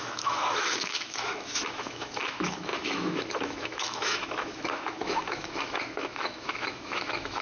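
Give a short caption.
Close-miked biting and chewing of crispy fried chicken sandwich: a continuous run of wet crunches and mouth clicks.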